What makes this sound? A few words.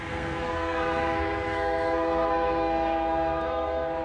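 train horn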